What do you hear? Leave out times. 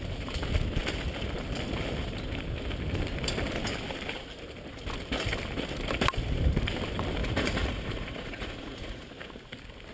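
Mountain bike riding fast down a dirt forest singletrack: a steady rumble of tyres and trail noise that swells and eases.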